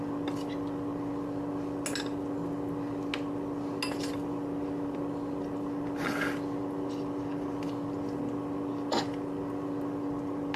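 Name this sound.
kitchen utensils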